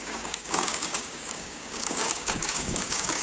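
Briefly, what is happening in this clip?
Polystyrene foam packing tray being slid out of a cardboard box, the foam scraping and crackling against the cardboard in an irregular run of rustles and small clicks.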